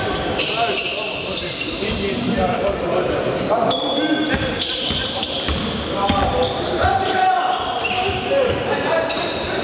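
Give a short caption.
Basketball being dribbled on a hardwood court, its repeated bounces mixed with players' shouts and calls echoing around a large sports hall.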